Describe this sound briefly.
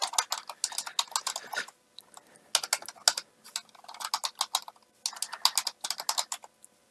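Typing on a computer keyboard: faint, rapid key clicks in about five short runs with brief pauses between them.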